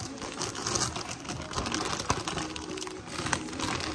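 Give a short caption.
Plastic packaging crinkling and rustling as hands handle a black poly mailer bag and clear plastic garment bags, with frequent sharp crackles.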